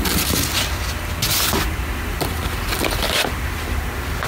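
Handling noises from a hard plastic gun case and its foam inserts: a handful of short knocks and rustling scrapes, spread out with gaps between them.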